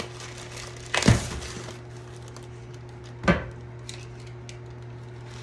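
Plastic poly mailer bag being ripped open by hand: two sharp tears, about a second in and again about three and a half seconds in, with light crinkling between them, over a steady low hum.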